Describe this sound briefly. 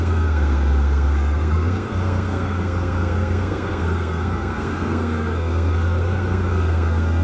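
Four-axle dump truck's diesel engine running steadily with a low drone while it powers the hydraulic hoist that tips the loaded bed up to dump soil.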